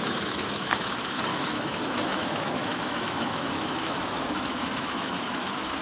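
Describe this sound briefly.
Small robot's HUB-ee wheel gear motors whirring as it drives and skid-steers, its wheels crunching and rattling over loose gravel and a pebbly concrete path. The clattering is busier in the first part and steadier later on.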